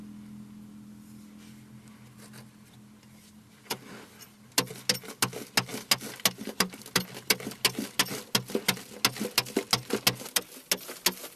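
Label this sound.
digging tool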